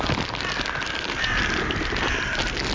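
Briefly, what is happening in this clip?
Dense crackling and rustling handling noise close to the microphone, with crows calling faintly in the background.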